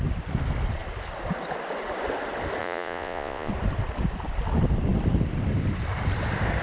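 Wind buffeting the microphone in gusts, over small waves washing across shallow reef rocks.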